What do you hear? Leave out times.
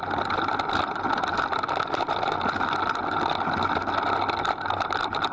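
Steady running noise of a dryland dog-training rig moving fast along a dirt forest track behind a two-dog team, unbroken and without change in pace.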